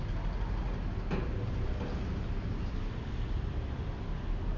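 Steady rumble of road traffic, with a single short click about a second in.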